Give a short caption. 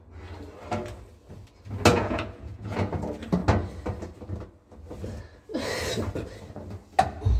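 Repeated rubbing and scraping strokes broken by several sharp knocks.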